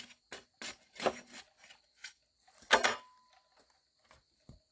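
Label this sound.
knocking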